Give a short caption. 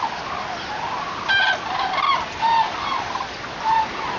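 A migrating flock of common cranes calling in flight: many short, overlapping calls, repeated again and again, some loud and some fainter.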